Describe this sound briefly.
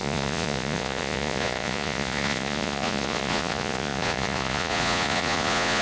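Moving taxi heard from inside.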